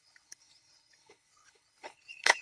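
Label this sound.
clicks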